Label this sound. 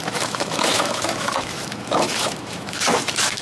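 plastic wrapper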